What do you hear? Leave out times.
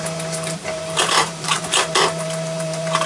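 Varied tit pecking at sunflower seeds in a feeder tray.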